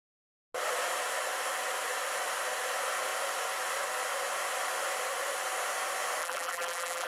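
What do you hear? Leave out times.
Hair dryers running steadily. The IG INGLAM MegaAIR Styler blows with an even rush of air.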